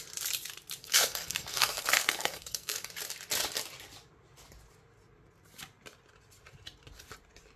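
A foil Pokémon booster pack wrapper being torn open and crinkled for about four and a half seconds, then quieter handling of the cards with a few soft clicks.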